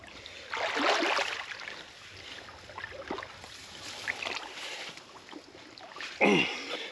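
Water sloshing and splashing in uneven bursts as a heavy iron anchor is dragged through shallow river water and mud by a man wading in it, loudest about half a second in. Near the end comes a short grunt that falls in pitch.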